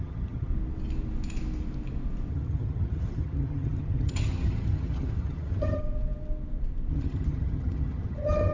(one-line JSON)
{"title": "Binckhorst, Laak, The Netherlands - field recording workshop", "date": "2012-05-21 12:30:00", "description": "recording cars sounds and the sounds near the fence.", "latitude": "52.07", "longitude": "4.33", "altitude": "1", "timezone": "Europe/Amsterdam"}